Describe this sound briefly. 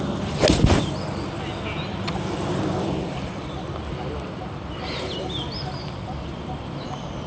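Pitching wedge striking a golf ball.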